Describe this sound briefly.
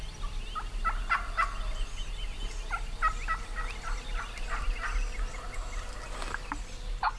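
Turkey calling.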